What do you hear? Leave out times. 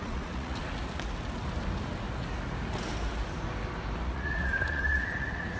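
Steady low rumble of open-air ambience.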